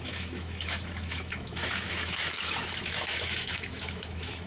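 Aluminium foil crinkling and crackling as a foil-wrapped burger is picked up and handled, loudest in a cluster of crackles through the middle.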